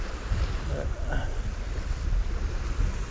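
Wind buffeting the microphone as a steady low rumble, with a couple of faint clicks.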